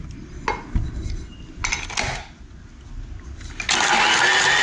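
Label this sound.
power tool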